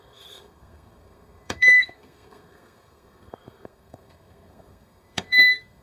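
Hybrid solar inverter's control-panel beeper giving two short high beeps about four seconds apart, each coming right after the click of a front-panel button being pressed to step through the display pages.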